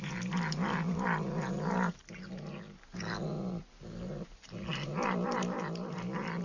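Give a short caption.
Tabby cat growling over its food as it eats, a wavering low growl in long stretches broken by short pauses.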